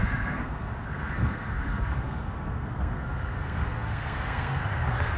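Steady road traffic, a continuous rumble of cars and tyre noise passing on and around a busy city bridge at rush hour, with a brief knock about a second in.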